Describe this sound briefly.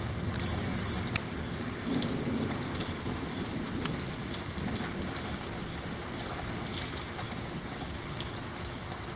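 Steady rain falling during a thunderstorm, with a few sharp ticks of drops striking close by and a steady low hum underneath.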